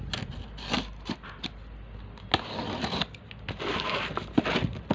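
A box cutter blade slicing the packing tape along a cardboard carton's seam: scratchy scraping strokes, two longer ones in the middle, broken by several sharp clicks and taps against the cardboard.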